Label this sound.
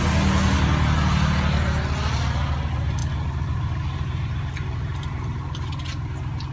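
vehicle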